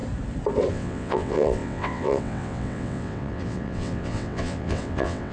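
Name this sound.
picture frames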